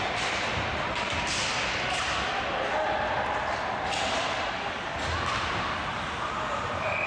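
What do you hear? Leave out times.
Ice hockey play.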